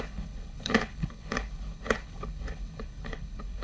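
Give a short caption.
A person biting and chewing a block of Barsuk chalk: sharp crunches as pieces snap off.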